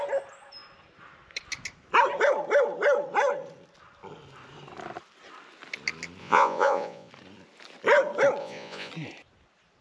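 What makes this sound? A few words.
dog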